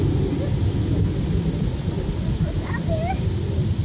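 Wind buffeting the microphone, a continual low rumble, with a few short high chirping calls about three seconds in.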